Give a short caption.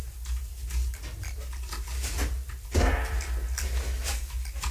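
Room tone with a steady low hum and scattered faint ticks and taps.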